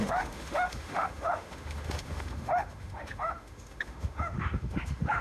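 Dog barking in short, high barks, several a second, in three quick runs with short pauses between them.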